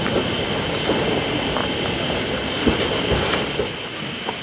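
A steam locomotive moving slowly through a railway yard: a steady hiss with a few scattered metallic clanks and knocks, the strongest about three seconds in.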